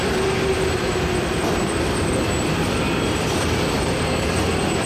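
SKP PR 5000 VG marquee-cover washing machine running: a steady mechanical drone with a thin, faint high whine over it.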